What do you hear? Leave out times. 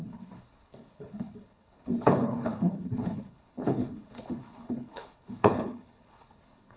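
Picture books being set down and knocked against the ledges of a wooden bookshelf.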